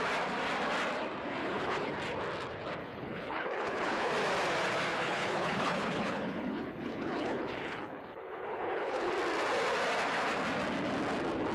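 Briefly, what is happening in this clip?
Fighter jet flying past low.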